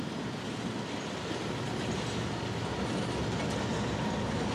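Freight train of boxcars rolling past, a steady rumble and rattle of steel wheels on the rails, slowly getting louder.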